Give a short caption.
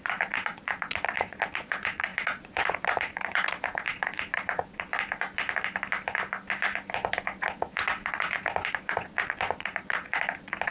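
Fast, continuous typing on a LEOBOG Hi75 aluminium-case 75% mechanical keyboard: a dense stream of keystroke clacks that starts abruptly.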